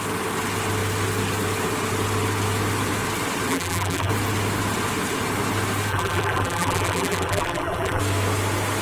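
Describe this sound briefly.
Kubota DC70 Plus crawler combine harvester working as it cuts and threshes rice, its diesel engine running steadily under load with a constant low drone and a slight throb.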